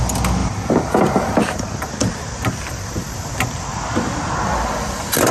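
Light metallic clicks and taps of tools working on a truck engine's filter housing. Near the end come several loud, rapid hammer blows on the filter housing cap.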